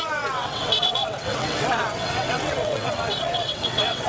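A street crowd shouting and calling out over one another, voices loud and rising and falling in pitch, among parked and idling motorcycles. Short high-pitched tones sound about a second in and again near the end.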